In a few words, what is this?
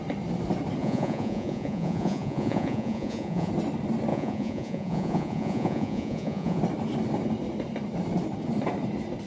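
train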